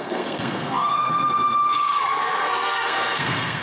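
Volleyball rally in a gym: a few sharp thuds of the ball being struck, then, about a second in, a long, high-pitched shout with cheering from players and spectators.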